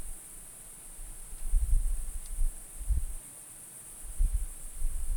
Soundscapes > Nature
Night Cicada Kazakhstan Insects
Night Cicada in Kazakhstan. Recorded stereo on zoom H5 2024 Year. Summer.